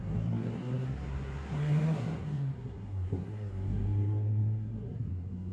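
A motor vehicle engine running and revving close by, its pitch rising and falling, with a rush of noise that is loudest about two seconds in.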